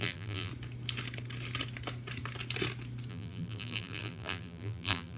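Thin plastic bag crinkling and tearing as it is opened by hand, in faint, irregular crackles.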